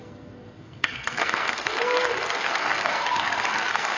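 The final note of the violin and piano dies away. About a second in, an audience breaks into loud, steady applause, with a couple of short voices calling out in cheers over the clapping.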